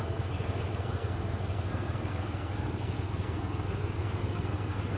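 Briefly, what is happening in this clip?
Diesel tractor engine running steadily with a deep hum.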